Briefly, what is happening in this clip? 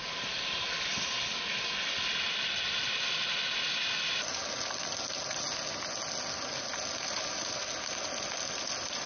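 Trout frying in butter in a pan on a small gas camp stove.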